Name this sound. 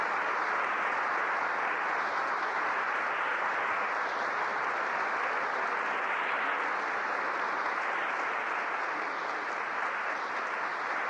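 crowd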